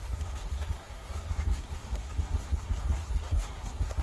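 Steel 1.1 stub nib of a Lamy Al-Star fountain pen scratching softly across grid paper as letters are written, in short strokes with small gaps between them. A low rumble sits underneath.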